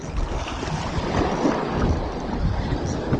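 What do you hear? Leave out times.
Wind blowing across the microphone, with small waves washing over shallow water and rocks at the shore.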